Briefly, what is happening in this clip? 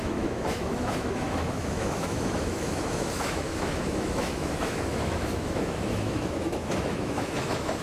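R42 subway train running through the station, its wheels clicking over rail joints with faint wheel squeal.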